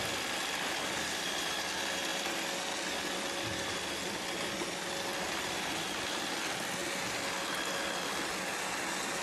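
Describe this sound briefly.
Several robot vacuums, iRobot Roombas among them, running together.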